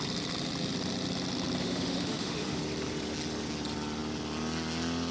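Saito FG-84R3 three-cylinder radial petrol engine in a 1/3-scale Piper J-3 Cub model idling steadily while the model taxis after landing.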